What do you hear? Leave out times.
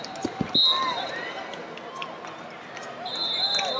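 Busy wrestling-arena ambience: overlapping shouts and chatter of coaches and spectators.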